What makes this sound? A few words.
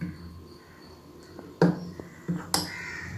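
spoon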